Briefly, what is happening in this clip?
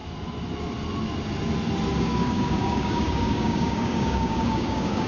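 Taiwan Railways EMU700 electric multiple unit pulling into a station and slowing.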